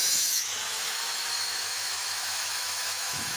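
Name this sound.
circular saw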